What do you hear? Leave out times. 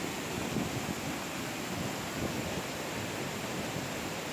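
Tad Yuang waterfall pouring over rock ledges close by: a steady, loud rush of falling water.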